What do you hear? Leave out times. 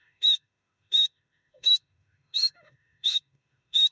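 Female grey francolin calling.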